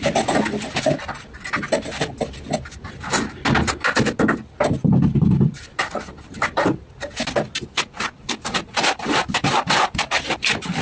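Hands pressing and rubbing a piece of gypsum board into wet plaster on a concrete wall: a run of irregular short scrapes, rubs and taps.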